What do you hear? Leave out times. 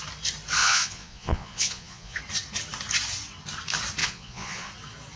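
Scattered soft rustles and clicks of a baby macaque picking at dry leaves on stone.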